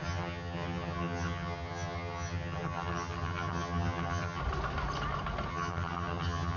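Diesel engine of heavy earthmoving equipment running steadily, with a higher steady whine over it and light clanks.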